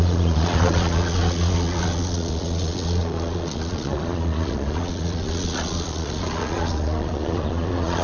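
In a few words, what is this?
water spray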